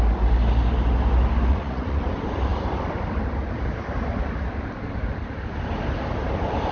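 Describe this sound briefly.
Road traffic going by.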